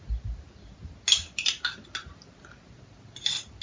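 Metal spoon clinking and scraping against a baby-food container as someone scoops and eats pear-and-banana baby food. There are two short clusters of sharp clinks, about a second in and again near the end, after a few soft low thumps at the start.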